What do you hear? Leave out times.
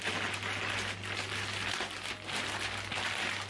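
Packaging being handled.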